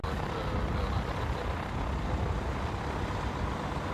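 Pitts Special biplane's piston engine and propeller running steadily as the aircraft taxis.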